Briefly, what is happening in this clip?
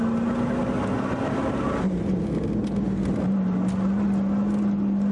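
Off-road vehicle's engine working hard while driving in loose dune sand, heard from inside the cab: a loud steady drone whose pitch dips and climbs back several times, over a rough rushing noise.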